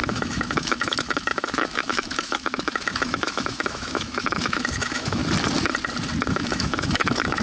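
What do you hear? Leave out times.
Mountain bike running down a rough dirt singletrack: tyres on dirt and roots, with the chain and frame rattling continuously.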